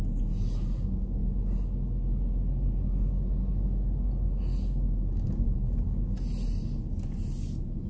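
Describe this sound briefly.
Steady low rumble inside a car cabin while driving: engine and road noise.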